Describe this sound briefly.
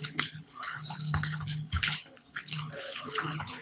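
Close-miked eating by hand: soft chewing and quick small clicks of fingers mixing rice on steel plates. A faint low hum comes and goes underneath.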